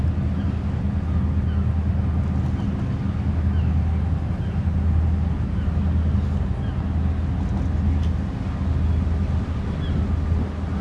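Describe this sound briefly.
Ship engines running, a loud, steady low drone that holds at one pitch throughout.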